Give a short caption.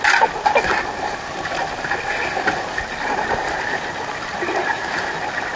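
Kayak paddle strokes splashing in the sea, with water washing around the hull.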